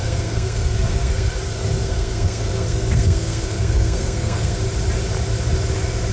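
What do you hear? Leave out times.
Narrow-gauge steam tank locomotive standing at rest, steam hissing steadily from around its cylinders over a low rumble, with a faint steady hum and a few soft thumps.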